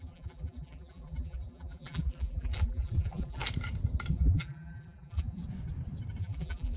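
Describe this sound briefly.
Clear plastic packaging bags crinkling and rustling as the wire shelf's caster wheels and parts are handled and taken out of their cardboard box.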